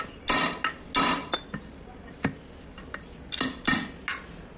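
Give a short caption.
Hammer blows on a steel punch driving out the rivets of the old lining on an Ashok Leyland bus brake shoe, with a metallic ring.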